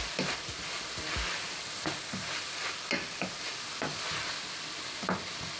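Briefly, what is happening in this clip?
Minced beef and onions sizzling as they brown in a stainless steel pan, stirred with a wooden spoon that scrapes the pan and knocks against it in frequent sharp taps.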